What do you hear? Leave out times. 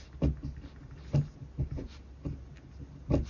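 Keys of a Casio scientific calculator being pressed in irregular runs of small clicks, mixed with a pen tapping and scratching on paper.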